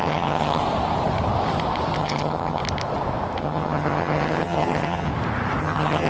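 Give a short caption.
Traffic on a fast road beside the microphone: a steady rush of tyre and engine noise that swells each time a car goes past, several times, with wind on the microphone.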